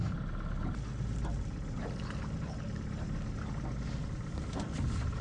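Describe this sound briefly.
A walleye splashing in the water of a boat's live well.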